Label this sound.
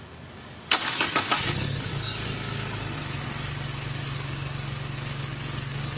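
UTV engine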